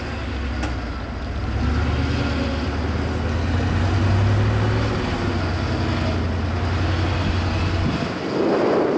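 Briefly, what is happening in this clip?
Engine of a ZIL-131 6x6 truck working off-road, its low drone rising and falling with the throttle as the truck crawls over the course.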